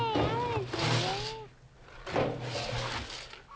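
A red plastic scoop digging into dry seed-and-grain chicken feed in a galvanized metal can, the feed rustling and hissing in two bursts. A short high-pitched call rises and falls twice during the first scoop.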